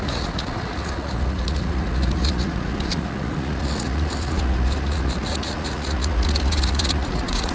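Metal pen nib scratching on paper in short, quick strokes, with bursts of rapid back-and-forth hatching, over a faint low rumble.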